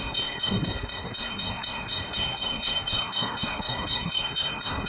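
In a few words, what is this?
crossing bell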